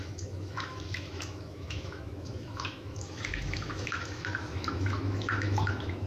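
A hand mixing a wet mixture of melted butter, oil, sugar, almonds and sesame in a glazed clay bowl: soft, irregular wet squishing with many small scattered clicks.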